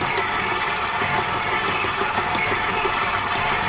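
KitchenAid stand mixer running steadily at speed 2, its dough hook kneading bread dough in the steel bowl: a continuous motor whir with a few light knocks.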